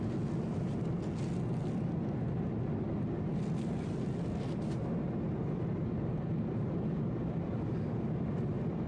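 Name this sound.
airliner cabin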